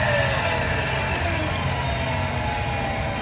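A motor running with a steady low hum and a faint whine that slides slowly down in pitch over the first two seconds.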